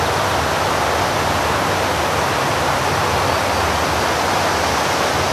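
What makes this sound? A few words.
ambient noise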